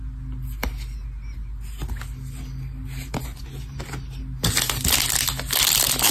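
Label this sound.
foil wrapper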